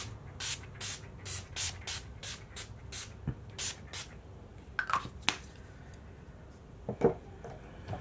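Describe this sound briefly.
Urban Decay De-Slick setting spray being pump-misted, about ten quick spritzes at a steady pace. A few handling knocks follow.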